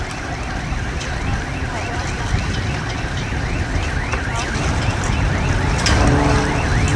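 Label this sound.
wind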